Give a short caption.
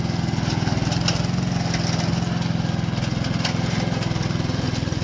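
Gasoline engine of a Vigorun VTC550-90 remote-control tracked lawn mower running steadily under load as it cuts through tall weeds.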